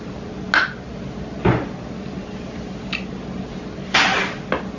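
A crisp snap as a hard piece of red edible clay is bitten off, followed by a few quieter crunches and clicks as it is chewed.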